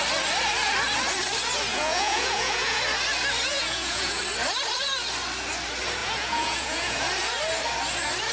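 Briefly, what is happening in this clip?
Several radio-controlled 4x4 off-road buggies racing, their small motors whining up and down in pitch as they accelerate and brake, several overlapping.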